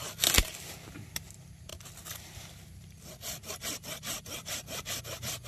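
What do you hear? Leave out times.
Hand pruning saw cutting through a green durian branch with quick, even strokes: the top cut made from above after an undercut.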